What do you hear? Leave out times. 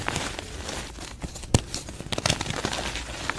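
Hands crushing and crumbling lumps of dried gym chalk paste: irregular crunching and crackling, with a few sharper cracks as firmer chunks break apart.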